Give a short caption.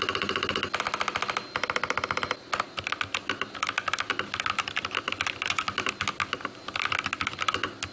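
Fast typing on an FL-Esports GP75 mechanical keyboard with TTC linear switches and PBT keycaps: a rapid, dense stream of keystrokes.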